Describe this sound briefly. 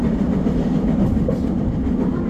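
Nagoya Higashiyama Line subway train running on elevated track, heard from inside the front car: a steady rumble of wheels and running gear with faint clicks now and then.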